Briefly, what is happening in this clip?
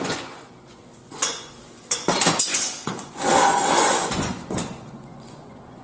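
Metal frame of a ladder tree stand clanking as it is handled and shifted.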